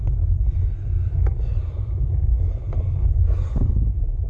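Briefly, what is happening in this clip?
Wind buffeting the microphone of a handlebar-mounted camera, making a heavy low rumble.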